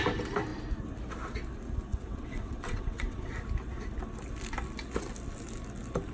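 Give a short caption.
Metal spatula knocking and scraping against a metal baking tray as whole spiced fish are turned over, a few sharp clicks standing out over a steady low hum.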